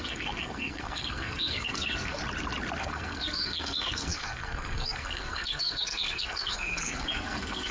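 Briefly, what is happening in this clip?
Small songbirds singing in quick, high-pitched chirps and trills that come in irregular bursts, over the steady rush of a small stream.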